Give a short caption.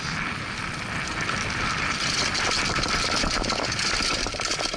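Mountain bike descending loose dirt and gravel singletrack: wind rushing over the camera's microphone and tyres crunching on the trail, with scattered clicks and rattles from the bike.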